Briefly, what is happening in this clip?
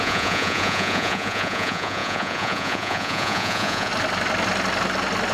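Engine of a streamlined miniature railway locomotive running steadily as it travels along the track and draws up, a continuous mechanical hum.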